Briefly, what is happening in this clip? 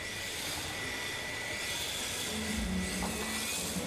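Electric 1:10-scale RC drift truck accelerating and drifting: its motor whine rises and falls in pitch several times over a steady background hum.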